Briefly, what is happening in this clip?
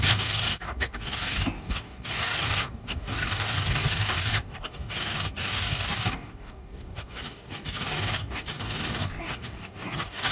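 A thin strip of wood rubbed by hand back and forth on a sheet of sandpaper lying flat on a bench: bursts of quick scratchy sanding strokes with short pauses between them.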